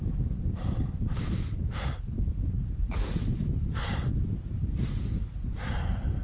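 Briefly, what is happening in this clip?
A climber's heavy, rapid breathing close to a helmet-mounted microphone.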